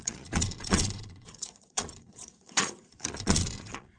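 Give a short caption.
A ring of keys jangling.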